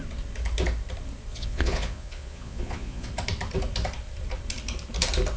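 Computer keyboard typing: irregular, fairly quiet keystrokes, with a quicker run of clicks near the end.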